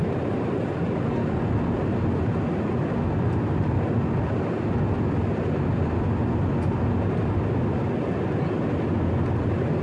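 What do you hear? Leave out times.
Jet airliner in flight heard from inside the cabin: the turbofan engines and rushing air make a loud, even roar with a faint steady hum under it.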